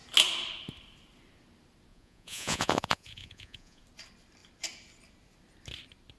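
Hands handling the handlebar and compass bell of a 12-inch children's bicycle: a sharp tap with a short ring after it near the start, a quick run of clicks about two and a half seconds in, then a few small clicks.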